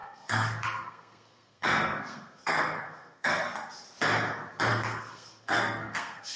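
Table tennis rally: the ball clicking off the paddles and the table, about a dozen sharp hits at a steady pace of roughly one to two a second, with a pause of about a second near the start.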